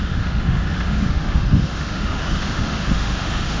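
Land Rover Defender's engine running with a steady low rumble as the truck drives slowly at a low engine speed.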